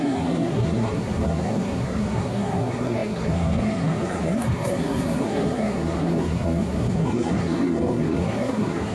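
Piper PA-28 Warrior's four-cylinder piston engine and propeller droning steadily in cruise, heard inside the light aircraft's cabin.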